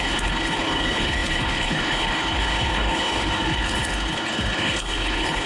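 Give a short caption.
Hydraulic press running with a steady whine as its ram bears down on a broken snow globe and its figurine house base.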